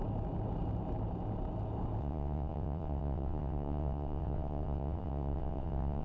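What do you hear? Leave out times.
Semi truck's diesel engine droning steadily with road noise, heard from inside the cab while cruising.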